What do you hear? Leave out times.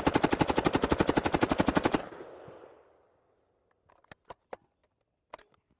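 Fully automatic fire from a compact submachine gun.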